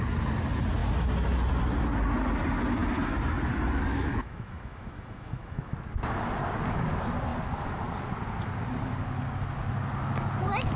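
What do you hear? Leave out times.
Outdoor background noise dominated by wind rumbling on the phone's microphone, with a steady hiss.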